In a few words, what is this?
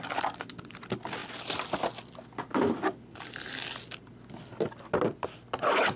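plastic wrapper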